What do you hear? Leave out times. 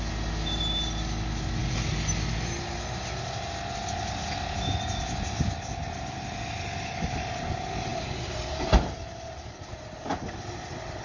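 A mini excavator's diesel engine and a dump truck's engine running together.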